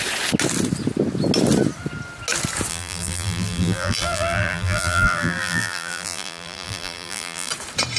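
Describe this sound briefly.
A rooster crowing and chickens clucking, with scattered sharp snaps and cracks of dry twigs and branches being handled.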